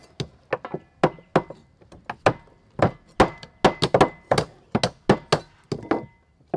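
Meat cleavers chopping whole raw chickens on wooden chopping blocks: sharp, irregular strokes about three or four a second from more than one cleaver at once. Some strokes carry a short metallic ring.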